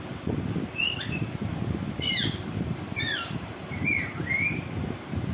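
Caged green Psittacula parakeet giving about five short, high calls, some sweeping up in pitch and some down, over a steady low rumble.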